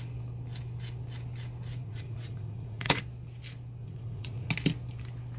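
Needle file rasping in quick, short strokes against the cut end of a copper wire loop to smooth off the sharp tip, followed by a sharp metallic click about three seconds in and two more clicks near five seconds. A steady low hum runs underneath.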